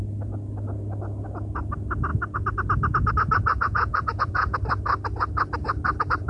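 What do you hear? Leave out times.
Chukar partridge calling.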